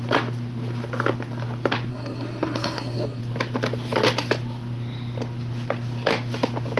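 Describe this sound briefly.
Handling noise: irregular clicks, taps and light rustles of objects being moved by hand.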